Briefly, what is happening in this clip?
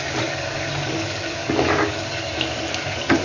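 Wet, freshly washed mutton pieces sizzling with a steady watery hiss in hot oil and tomato-onion masala in a pressure cooker.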